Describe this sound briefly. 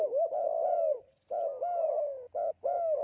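Spotted doves cooing.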